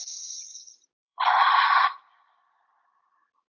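A woman breathing deliberately: a hissing inhale through the nose for about a second, then a short, louder, forceful exhale through the mouth that trails off.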